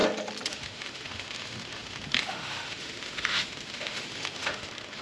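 A metal scoop scraping and clinking through burning charcoal in a small kettle grill as hot coals are gathered up, with about five separate scrapes spread over a few seconds, the first the loudest.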